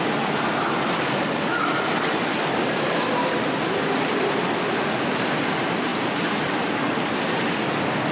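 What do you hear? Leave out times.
Steady wash of indoor swimming-pool noise: water sloshing and lapping around people wading waist-deep.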